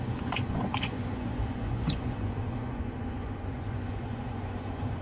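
Three short, sharp clicks, the first about half a second in and the loudest, over a steady low hum.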